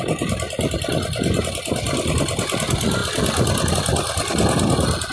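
Fishing boat's engine running steadily, a fast even chugging.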